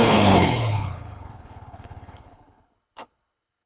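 Yamaha MT-15 V2's 155 cc liquid-cooled single-cylinder engine blipped once, the exhaust note falling in pitch back toward idle and fading out over about two and a half seconds. A brief click follows near the end.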